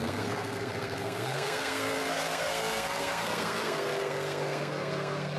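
Two vintage-bodied drag-racing hot rods running side by side at full throttle down the strip, their engines loud and steady. The engine pitch steps up about one and a half seconds in and again near four seconds.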